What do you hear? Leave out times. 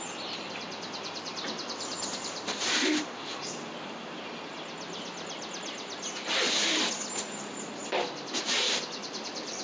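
Short bursts of forceful breathing and body-movement noise from a person performing a karate kata, about ten in all, each keeping time with a strike or block.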